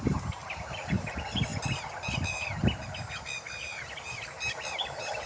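Birds calling in a rapid series of short chirping notes, several a second, over an irregular low rumble that swells at the start and again about two and a half seconds in.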